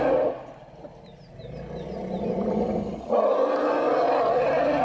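Elephant calls, long and noisy, as adult elephants face off against hyenas threatening their calf: one call fades out about half a second in and a second begins near three and a half seconds.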